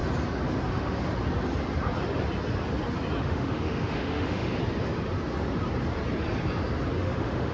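Steady low rumble of a shopping mall's background noise, with faint distant voices.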